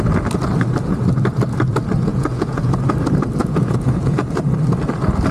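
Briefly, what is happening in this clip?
Longboard wheels rolling steadily over a concrete sidewalk, a low continuous rumble with frequent clicks as the wheels cross the seams in the pavement.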